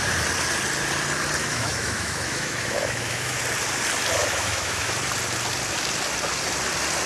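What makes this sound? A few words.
rain and floodwater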